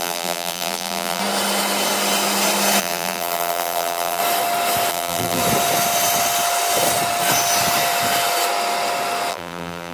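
Band saw cutting pine with a shop vacuum pulling dust through its hose: a steady loud rushing with a whine, whose pitch changes about a third of the way in. It drops away to a quieter hum near the end.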